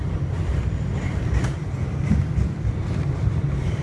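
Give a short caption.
Inside an R68A subway car running on an elevated line: a steady low rumble of wheels on rail, with a few faint brief higher squeaks and clicks scattered through.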